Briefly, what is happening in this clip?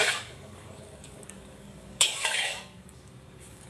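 Metal ladle scraping and clinking against a wok and a stainless steel bowl in short strokes, scooping out the last of the stir-fry sauce.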